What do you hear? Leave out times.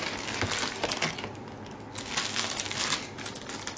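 Hands handling a cardboard photo-paper box and plastic packaging.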